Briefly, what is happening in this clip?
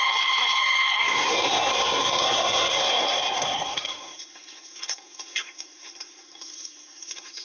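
Band saw running with a steady whine.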